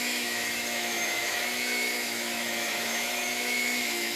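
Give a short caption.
Shark Rocket Apex stick vacuum with a self-cleaning brush roll head running steadily while vacuuming carpet: an even motor whine with several held tones.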